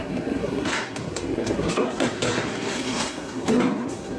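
Oster toaster oven's control knob turned with a run of sharp clicks, then its door handled with a louder knock near the end, over a steady hum.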